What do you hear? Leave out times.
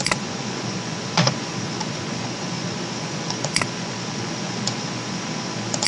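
Computer mouse clicking.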